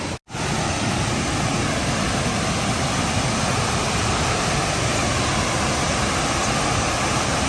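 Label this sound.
waterfall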